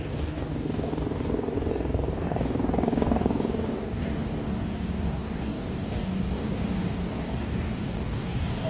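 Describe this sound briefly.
Steady low rumble of road traffic on a city street.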